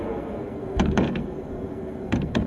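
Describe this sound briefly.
Wind howling, a faint tone that rises and falls, while window shutters rattle and knock in irregular clusters of sharp clicks.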